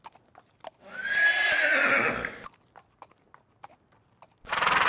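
A horse whinnying loudly for about a second and a half, over hooves clip-clopping a couple of times a second. A shorter, rougher burst of horse sound comes near the end.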